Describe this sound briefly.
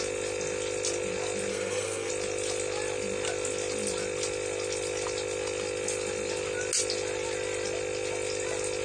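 Plastic hamster-cage tube sections and connector rings being handled and fitted together.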